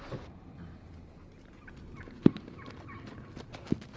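Farm fowl calling, with two dull thumps: a loud one about two and a half seconds in and a smaller one near the end.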